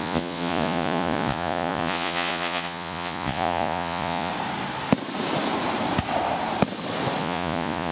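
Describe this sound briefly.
Aerial fireworks shells bursting overhead.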